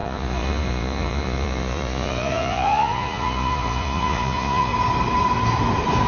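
MARTA rapid-transit train accelerating away: a low rumble of wheels and running gear, then the traction-motor whine rises in pitch about two seconds in and levels off into a steady high whine.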